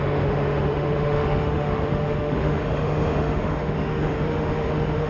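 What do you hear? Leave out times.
Motorcycle engine running while riding.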